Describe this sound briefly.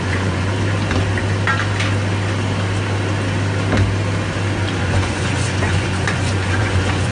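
Eggs and chicken sizzling in oil in a nonstick wok, with a steady low hum underneath.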